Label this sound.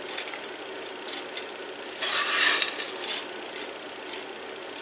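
spoon and skillet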